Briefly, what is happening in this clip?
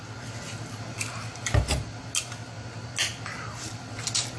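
Close-up eating sounds of a man biting and chewing smoked turkey tail: scattered wet clicks and smacks from the mouth.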